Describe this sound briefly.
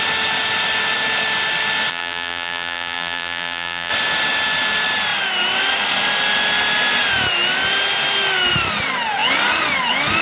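Handheld electric drill boring a freshly sharpened twist bit through steel angle iron.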